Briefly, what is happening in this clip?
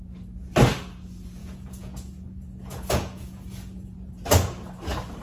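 Household items being handled and set down while a room is unpacked: about five sharp knocks and thuds.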